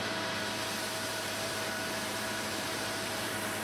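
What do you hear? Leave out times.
Steady forge-shop machinery noise: a constant hum with a broad hiss and a few steady whining tones, unbroken throughout.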